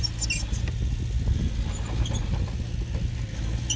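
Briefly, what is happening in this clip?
Diesel engine of earthmoving machinery running steadily, its pitch shifting slightly a few times as the load changes, with scattered short metallic squeaks and clinks.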